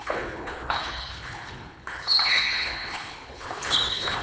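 Table tennis rally: the ball clicking off the rubber bats and bouncing on the table in a string of about eight sharp hits at an irregular, quick pace, several of them with a short ringing ping.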